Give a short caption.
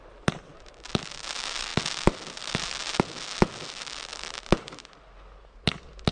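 A 500-gram consumer fireworks cake (BIG Fireworks' "Committed") firing shot after shot.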